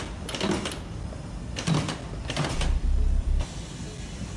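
APLUS A3218S-AAV auto-loading carton stapler driving staples into a cardboard carton's top seam: four short bursts of clicking in two pairs, then a low thump and a steady hiss from about three and a half seconds in.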